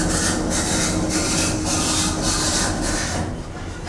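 Thyssen elevator's stainless-steel sliding doors closing, with a scraping rub over a steady hum. The sound stops a little before the end as the doors come shut.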